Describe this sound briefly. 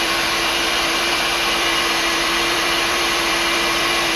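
Heat gun blowing steadily with an even rush of air and a constant hum, heating an aluminium-backed PCB until the fresh leaded solder on the LED pads melts.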